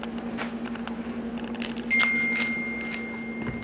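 Foil trading-card pack handled and torn open by hand: faint crinkling, then a louder crackling rip about two seconds in that dies away over the next second. A steady low hum runs underneath, and a thin high tone joins about two seconds in.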